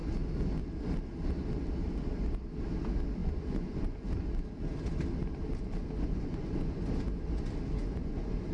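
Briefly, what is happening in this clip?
Cabin noise of a Boeing 737 taxiing after landing: a steady low rumble from the engines at taxi power and the wheels rolling over the taxiway, with light knocks and rattles now and then.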